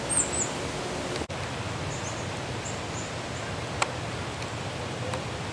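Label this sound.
bird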